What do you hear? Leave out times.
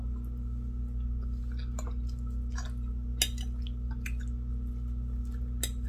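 A person quietly eating creamy grits with a fork: soft chewing with scattered sharp clicks and smacks.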